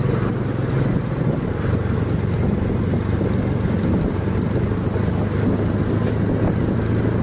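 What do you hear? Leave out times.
Small motorcycles riding at a steady pace, their engines running evenly under road and wind noise.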